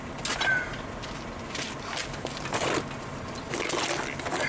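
Cardboard brake pad box being handled and opened, with several short bursts of rustling and scraping.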